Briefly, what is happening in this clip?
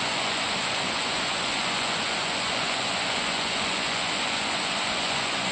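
Steady rush of water pouring over a river cascade.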